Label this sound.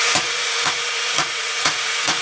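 jigsaw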